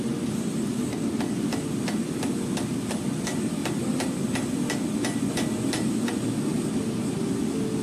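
Hand hammer striking red-hot steel on an anvil: a steady run of blows, about three a second, from about one and a half seconds in until about six seconds in, over a steady low rumble.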